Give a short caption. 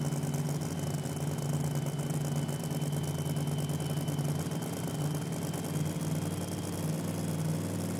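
Supercharged, nitro-burning Hemi V8 of a front-engine dragster idling steadily before launch, with a faint steady high whine above it.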